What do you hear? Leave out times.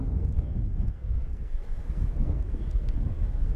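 Strong wind, about 30–40 mph, buffeting the camera microphone: a loud, continuous rumble that rises and falls with the gusts.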